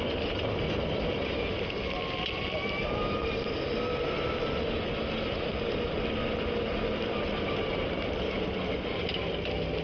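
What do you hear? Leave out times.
E-Z-GO RXV golf cart driving along a paved path, heard from a camera mounted low on its body beside the wheel: a steady rumble of tyres and wind, with a faint whine that rises and falls in pitch in places as the speed changes.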